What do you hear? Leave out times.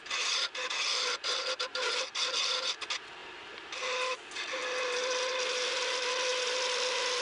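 Wood lathe turning purpleheart pen blanks on a pen mandrel, a turning tool cutting the spinning wood.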